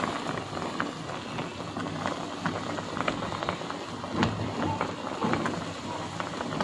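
Ramen broth bubbling at a steady boil in a Korean ramyeon pot: a constant soft crackle of popping bubbles, with a couple of sharper clicks.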